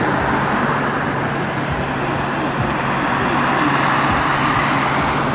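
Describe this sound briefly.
Steady vehicle noise: an engine running with a constant low hum under a broad, even rushing noise.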